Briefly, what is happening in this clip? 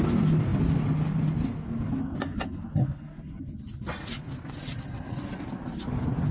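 Paintbrush scrubbing oil onto the surface of a concrete mold in short, scratchy strokes, over a low background hum.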